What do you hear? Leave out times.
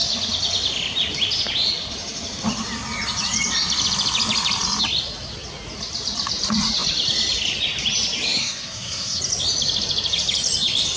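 Songbirds singing: a dense, continuous chorus of high chirps and trills, with two short knocks standing out.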